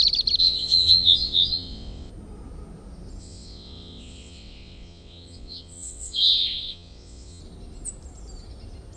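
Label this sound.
bird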